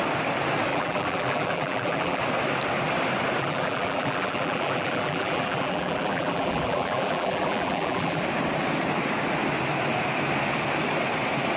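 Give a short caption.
Water of a shallow rocky stream rushing steadily over small rapids.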